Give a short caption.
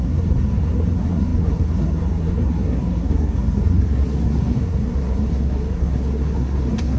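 Pickup truck driving on a dirt road, heard from inside the cab.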